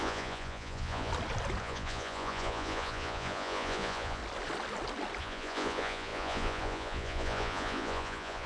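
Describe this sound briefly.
Small waves lapping at a reservoir shore: a steady rushing noise.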